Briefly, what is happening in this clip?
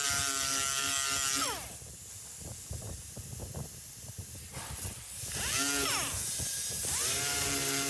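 Random-orbital sander grinding a sanding disc over body filler on a car's steel quarter panel: a steady whine with hiss from the disc, stopped and restarted several times, the pitch falling each time it is released and spins down.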